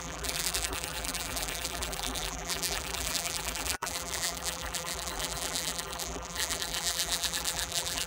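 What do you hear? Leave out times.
A drawing stick rubbed and scraped by hand across a concrete road surface in quick repeated strokes, heard in short clips broken by sudden cuts.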